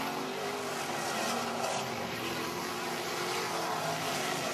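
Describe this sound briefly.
Non-wing sprint cars racing on a dirt oval: several engines at high revs, their pitch rising and falling as the cars accelerate and lift through the turns.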